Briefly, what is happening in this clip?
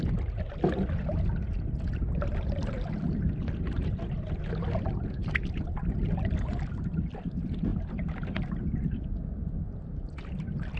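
Canoe moving on calm water: paddle strokes and water trickling and gurgling along the hull.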